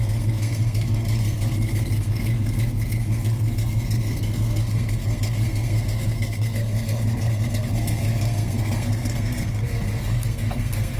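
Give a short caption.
1972 Chevrolet pickup truck's engine idling steadily through its dual exhaust.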